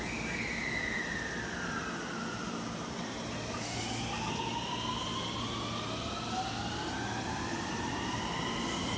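Mitsubishi IGBT three-level VVVF inverter and traction motors of a JR West 223-2000 series electric train accelerating: one tone falls early on, then several tones climb steadily in pitch as speed builds, the so-called tornado-type magnet sound, over rail and running noise.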